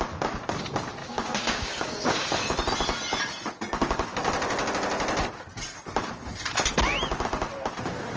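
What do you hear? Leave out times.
Film battle sound: automatic rifle and machine-gun fire, long stretches of rapid shots.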